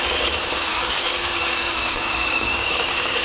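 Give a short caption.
Cordless drill running steadily under load, drilling out the old bushing from a rusted leaf-spring hanger; a continuous motor whine that wavers slightly in pitch as the bit bites.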